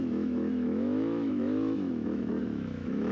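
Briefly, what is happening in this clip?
Can-Am Renegade XMR 1000 ATV's V-twin engine, breathing through RJWC dual exhausts with a Monster Tune, revving up and down as it is ridden.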